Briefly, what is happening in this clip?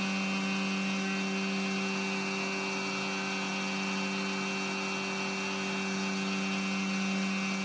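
FABtotum milling spindle running steadily with a low hum under a high whine while a fine bit mills a copper-clad circuit board.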